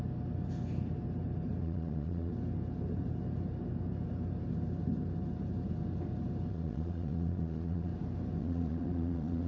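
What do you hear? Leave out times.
Steady engine and road drone of a MAZ-105 articulated city bus under way, heard from inside.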